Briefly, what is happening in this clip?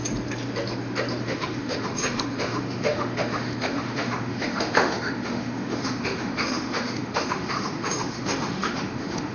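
A dog playing roughly with a giant stuffed plush toy.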